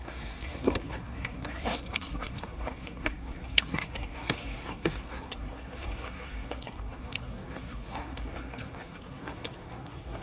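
Close-miked chewing and mouth noises of people eating a spicy glass-noodle seafood salad, with scattered crisp crunches and clicks.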